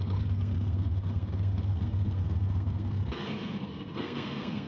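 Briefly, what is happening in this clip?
Small-block V8 drag-car engines revving, the pitch rising and falling in repeated blips.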